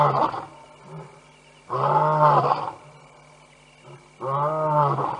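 Male lion roaring: three deep calls, each about a second long and about two seconds apart, each rising and then falling in pitch.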